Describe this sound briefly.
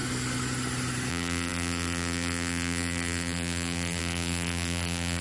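Five-lane N-fold (Z-fold) hand towel folding machine running at production speed: a steady mechanical hum with a low drone and a faint high whine.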